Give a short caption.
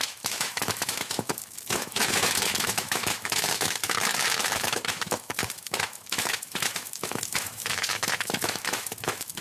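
Strings of firecrackers going off inside a burning ceremonial boat pyre.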